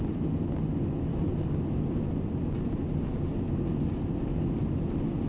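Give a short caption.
Jet airliner's engines at takeoff thrust heard from inside the cabin: a steady low rumble through the takeoff roll and liftoff.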